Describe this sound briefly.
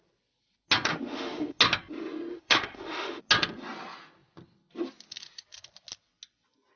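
Small magnetic balls clicking and snapping together as they are pulled apart and stacked by hand, with stretches of dense rattling where many balls roll and rub against one another at once.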